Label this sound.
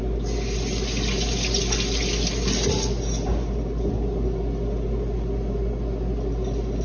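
water tap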